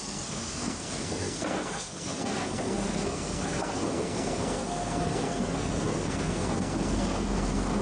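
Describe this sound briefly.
Peppercorn A1 Pacific steam locomotive 60163 Tornado pulling its train away, steam hissing, as the coaches roll past with wheel clatter over the rail joints.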